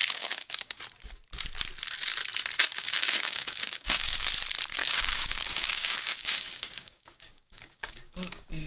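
Foil trading-card packs (Panini Prizm) crinkling and crackling as they are handled and spread out, in uneven louder and softer stretches.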